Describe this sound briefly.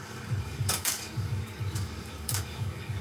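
Handling noise: a few scattered sharp clicks and taps.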